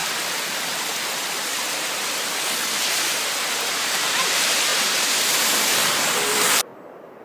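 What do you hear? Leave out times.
Rain runoff rushing along a flooded street gutter against the curb in heavy rain, a loud steady wash of water.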